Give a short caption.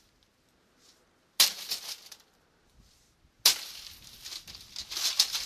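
Axe blows smashing the plastic housing of a Lasko 3733 box fan.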